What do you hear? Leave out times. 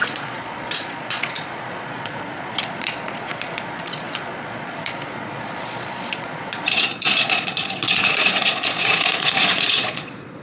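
Kitchen clatter of ice and glassware: several loud rattling clatters.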